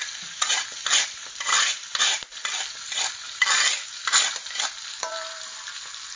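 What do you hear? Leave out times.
Ground spice paste frying in hot oil in a wok.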